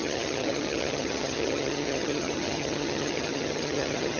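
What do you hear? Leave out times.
Steady rushing noise of typhoon wind and rain, with the wind buffeting the microphone in uneven low rumbles.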